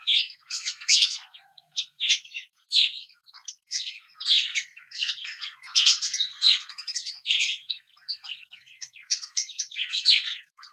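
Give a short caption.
Budgerigar chicks chirping: a fast, uneven string of short, high-pitched calls.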